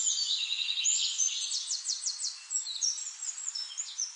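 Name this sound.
songbird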